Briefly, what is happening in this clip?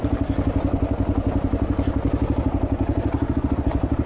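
Single-cylinder 650 cc dual-sport motorcycle engine running steadily, its firing pulses coming as a fast, even beat with no clear change in engine speed.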